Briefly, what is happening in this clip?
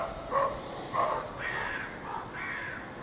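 Roe deer barking.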